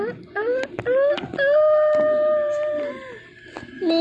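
Domestic cat meowing repeatedly: four short rising meows in quick succession, then one long, level meow, with a few sharp clicks along the way.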